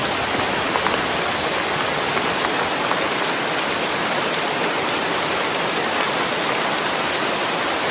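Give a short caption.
Heavy rain falling steadily and splashing on wet stone steps.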